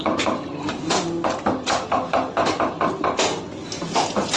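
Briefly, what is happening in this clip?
Kitchen knife chopping quickly on a plastic cutting board.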